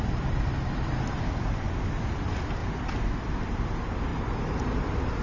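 Steady low rumble of outdoor background noise, with a few faint ticks scattered through it.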